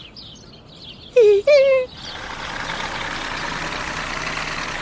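A truck engine running steadily, setting in about two seconds in, just after two short voice-like calls.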